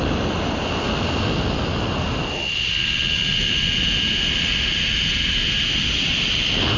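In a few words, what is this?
zip line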